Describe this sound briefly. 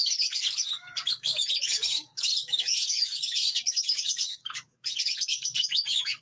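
A flock of Java sparrows chirping almost without a break, many short high calls overlapping, with a few brief pauses.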